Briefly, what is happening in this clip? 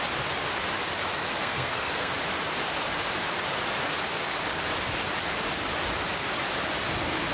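Heavy rain falling steadily on forest foliage: a dense, even hiss with no letup.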